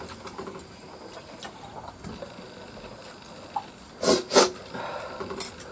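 Light clinks and scrapes of a metal spoon in a wok and of eating from plates, with two short, loud coughs close together about four seconds in, from a man eating very spicy stew.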